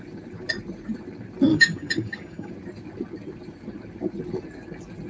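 A few light clinks from a ceramic tea mug being handled, the loudest about one and a half seconds in, over quiet room noise.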